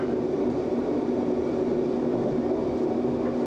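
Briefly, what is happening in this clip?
Expo Line SkyTrain car running, heard from inside the passenger cabin.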